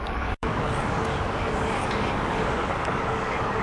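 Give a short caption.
Amtrak passenger train of stainless-steel Amfleet coaches passing close by at speed.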